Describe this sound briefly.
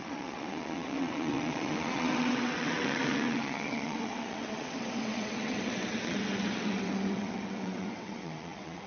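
A passenger train hauled by an EP07 electric locomotive rolls past as it slows into a station.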